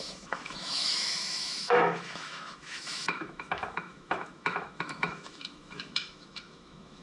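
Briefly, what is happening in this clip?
Paper towel rubbing over the aluminium gearcase of an outboard lower unit in three wiping strokes.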